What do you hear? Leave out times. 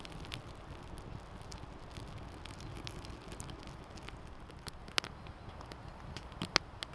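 Small wood campfire of split logs crackling, with irregular sharp pops, a few of them louder.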